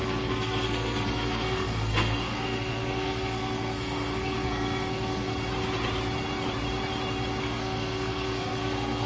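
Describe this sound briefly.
New Holland skid steer loader's diesel engine running steadily at a fixed speed, with a steady whine.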